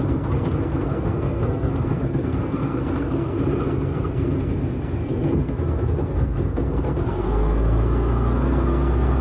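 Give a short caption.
Yamaha outboard motor running steadily as the open boat moves over the water, mixed with wind and water noise.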